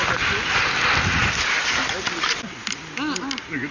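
Wind rumbling on the microphone for about two seconds, cutting off abruptly, followed by people talking nearby with a few light clicks.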